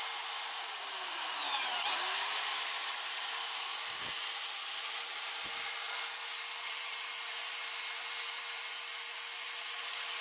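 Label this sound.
cut-out tool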